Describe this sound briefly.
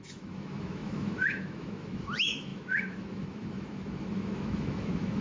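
Indian ringneck parakeet giving short rising whistles, several held briefly on one note, among many sharp clicks and taps as it pecks at a bowl held up to its beak.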